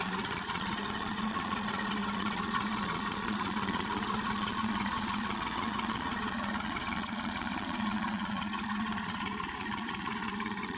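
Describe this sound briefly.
Farm tractor's diesel engine running as it pulls a hitched trailer.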